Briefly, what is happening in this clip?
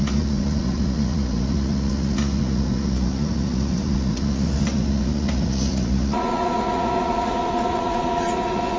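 Steady electrical hum from the repair-bench equipment.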